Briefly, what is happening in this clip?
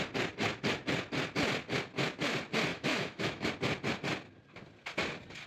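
Cordless drill/driver driving a self-drilling tek screw through corrugated metal roofing sheet: a few sharp knocks first.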